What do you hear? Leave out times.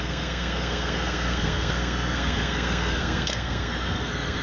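Mini excavator's diesel engine running steadily, a low even hum.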